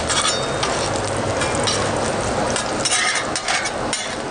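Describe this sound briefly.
Burger patties sizzling on a flat-top griddle, a steady hiss.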